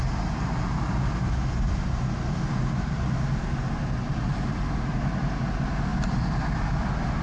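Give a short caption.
Car driving on city streets.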